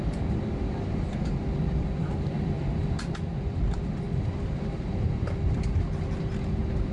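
Cabin noise of an Airbus A320-232 rolling out after landing and turning off the runway: its IAE V2500 engines running with a steady hum over the rumble of the wheels on the pavement. A few short clicks and rattles sound through it.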